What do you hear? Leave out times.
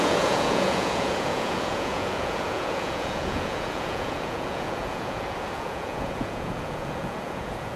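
Double-stack container freight train rolling past: a steady loud rumble of cars on the rails, with faint high wheel squeals mid-way.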